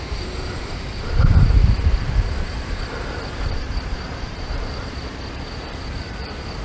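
Steady high-pitched insect chirring, with a gust of wind buffeting the microphone about one and a half seconds in.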